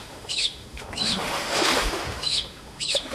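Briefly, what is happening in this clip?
Paddle strokes through water from a stand-up paddle board.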